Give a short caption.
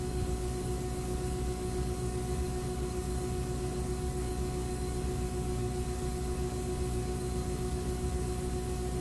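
Steady electrical hum and hiss with a few fixed tones, unchanging throughout and with no programme sound: the noise floor of a blank stretch of the recording.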